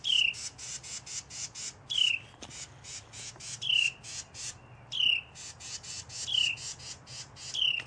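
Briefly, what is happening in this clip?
Carolina wrens scolding in alarm at a chipmunk near their nest: harsh, rapid rattling calls over and over.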